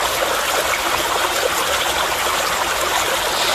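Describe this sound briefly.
Stream babbling and rushing steadily over stones.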